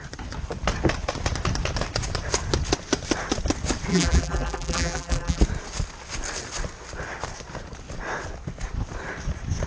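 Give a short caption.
Running footsteps on dirt and dry leaves.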